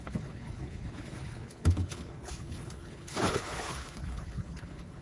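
Cast net slapping down on the water about three seconds in, a short splashing rush. There is a sharp thump a second or so earlier, over a steady low rumble.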